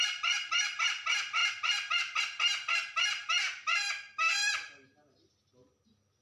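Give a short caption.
Hen's long, rapid "ngekek" call to a rooster.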